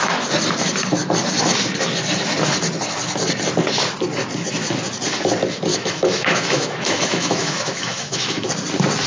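Pencils scratching faintly on paper as people write, with a brief sharp click about six seconds in.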